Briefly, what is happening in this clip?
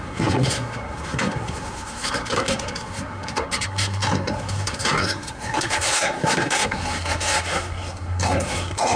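Irregular metal clinks, knocks and scrapes of a socket wrench and steel exhaust pipe being handled and worked under a car.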